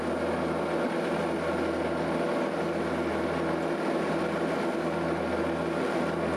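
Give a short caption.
Propeller plane's engines droning steadily, heard inside the cabin.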